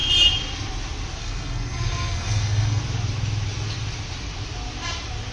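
A steady low rumble like background traffic, swelling about halfway through, with a short high-pitched toot near the start.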